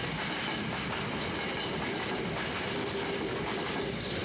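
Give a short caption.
Hankyu 8000 series electric train, its traction inverter updated to IGBT, pulling out and accelerating past.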